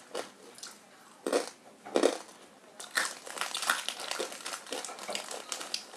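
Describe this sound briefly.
Close-up crunching and chewing of a crunchy snack.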